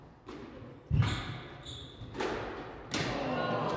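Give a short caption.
Squash rally: the ball cracking off rackets and the court walls.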